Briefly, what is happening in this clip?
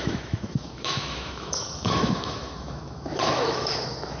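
Badminton rally.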